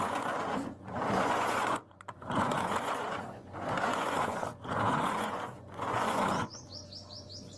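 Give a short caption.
Toy remote-control car's small electric motor and plastic gearbox buzzing in short bursts, starting and stopping about a dozen times as the car is driven with its remote.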